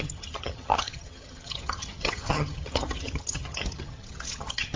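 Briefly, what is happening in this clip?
Close-miked eating sounds: wet chewing and lip smacking, with fingers squishing through saucy biryani rice and tearing meat.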